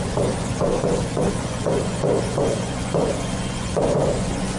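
Chalk writing on a blackboard: about ten faint, short taps at irregular intervals as the chalk strikes and strokes the board.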